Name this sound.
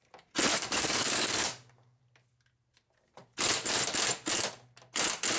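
impact tool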